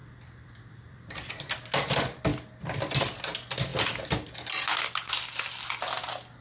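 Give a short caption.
Dillon RL550B progressive reloading press being cycled while loading .223 rounds: metal clicks and clacks of the press stroke and shell plate, and brass cases clinking.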